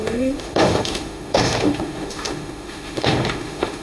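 A few sharp clicks and taps on a poker table as the dealer taps the felt and turns the river card, three of them standing out, with a brief faint murmur of a voice at the start.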